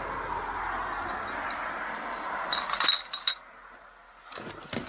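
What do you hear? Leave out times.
Wheels of a heavily loaded hiking trolley rolling and scraping over stony, leaf-covered ground in a long rush, with the load rattling and clinking.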